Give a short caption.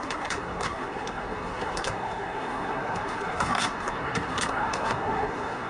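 Scattered light clicks and knocks of a TV power-supply circuit board being handled and set into the set's sheet-metal chassis, over a steady background hiss.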